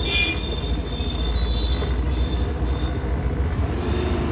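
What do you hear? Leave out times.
Suzuki Avenis 125 scooter coming down a steep dirt slope under braking: a steady low rumble.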